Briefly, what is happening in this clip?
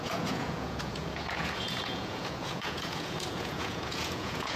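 Irregular taps, clicks and rustles of a keyboard being unpacked by hand: the cardboard box handled, the keyboard moved inside it, and its cable and plastic wrap being fiddled with.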